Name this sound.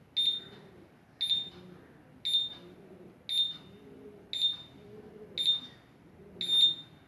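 insulation tester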